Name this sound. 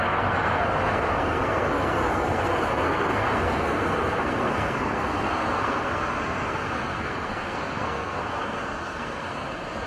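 jet airliner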